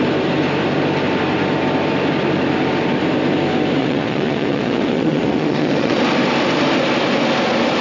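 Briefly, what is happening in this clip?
Mahindra tractor's diesel engine running steadily under load from close by, pulling a dirt-loaded dump trailer uphill in soft ground.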